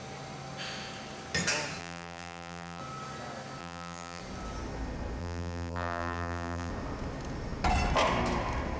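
Propane forklift running as it pushes a loaded pallet into a SlowStop flexible bollard. The engine rumble grows from about halfway. A pair of sharp knocks comes early, and a louder double knock near the end as the pallet strikes the bollard and tips it over on its pivoting base.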